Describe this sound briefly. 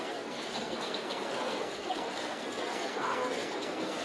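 Wooden roller coaster train rumbling and clattering along its track, a steady, dense rumble throughout.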